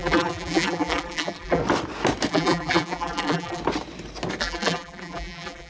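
Cardboard Funko Pop box being opened by hand: an irregular run of crinkling, scraping and small clicks as the flap is worked loose, with one sharper click about four and a half seconds in.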